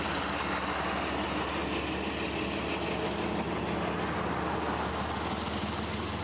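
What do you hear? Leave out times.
Union Pacific diesel freight locomotives passing close by, their engines running with a steady low rumble over the noise of wheels on the rails.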